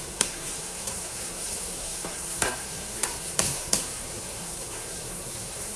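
Metal tongs clack against a stainless steel hotel pan about five times while sauce-coated pork spareribs are lifted out, the clacks bunched around the middle. A steady kitchen hum runs underneath.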